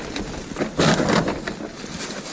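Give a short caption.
Plastic bags and plastic wrapping rustling and crinkling as gloved hands dig through a dumpster's contents, with irregular crackles and a few knocks.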